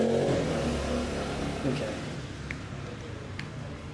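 Computer keyboard keys being typed as a password is entered: a few faint, separate keystroke clicks in the second half, after a man's brief voice at the start and a spoken word about two seconds in.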